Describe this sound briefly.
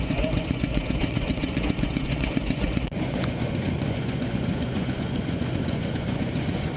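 Quarter-scale Advance Rumely OilPull tractor engine running with a steady, regular beat while belt-driving a scale threshing machine.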